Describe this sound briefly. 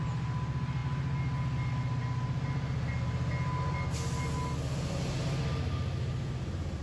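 Diesel-locomotive-hauled commuter train passing close by.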